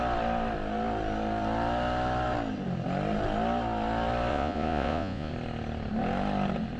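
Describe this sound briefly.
Racing ATV (quad) engines revving hard, the pitch climbing and dropping again and again as they accelerate, shift and back off, with more than one machine heard at once at times.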